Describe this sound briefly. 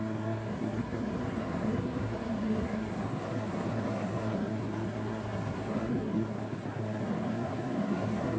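Inclined (funicular-style) elevator car in motion along its track, heard from inside the car: a steady mechanical hum with a constant low drone and a few steady higher tones, unchanging throughout.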